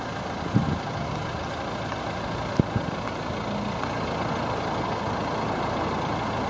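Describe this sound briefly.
Nissan Qashqai dCi diesel engine idling steadily, heard from outside the car.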